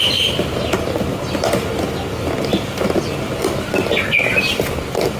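Clear plastic lid of a takeout food container clicking and crackling in scattered snaps as it is pried open. A bird chirps briefly near the start and again about four seconds in.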